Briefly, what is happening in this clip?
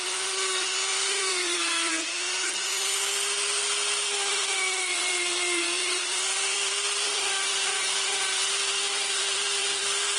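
Handheld rotary tool with a sanding drum running at high speed and grinding the rubber of a snooker table pocket cushion: a steady motor whine over a rasping sanding hiss. The whine dips in pitch now and then as the drum is pressed harder into the rubber.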